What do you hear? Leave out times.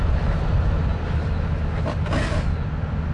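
Tractor engine running steadily with a low hum.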